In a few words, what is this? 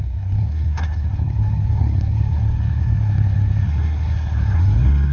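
motorcycle engine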